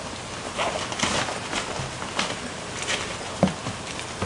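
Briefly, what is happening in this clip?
German Shorthaired Pointer puppies scuffling and wrestling on a blanket in a wooden box: paws pattering and scrabbling, soft rustles and small knocks.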